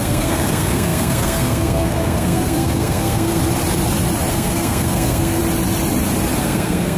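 Indoor fountain's water jets falling back into the basin, a steady rush of splashing water.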